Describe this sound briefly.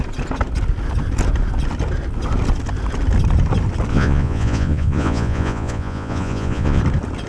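Raw audio from a DJI Osmo Action 3's built-in microphone on a mountain bike descending a dirt trail: a steady low rumble of wind and tyre noise, with scattered clicks and knocks as the bike rolls over rocks and roots.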